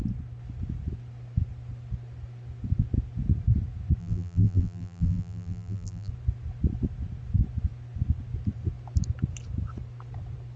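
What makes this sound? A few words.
taps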